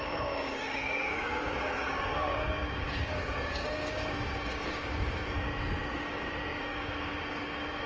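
Hydraulic pump of a Kabolite K350 RC excavator whining steadily as the boom and bucket dig gravel. Its pitch steps up and down as the functions change, with a few light ticks from the bucket.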